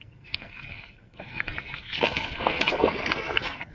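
Water splashing and sloshing beside a kayak as a hooked muskie thrashes at the surface during the fight. It is faint at first and grows louder and busier from about one and a half seconds in.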